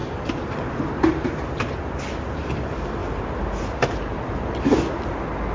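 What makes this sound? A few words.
cooking sounds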